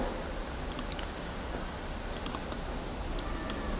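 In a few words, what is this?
computer mouse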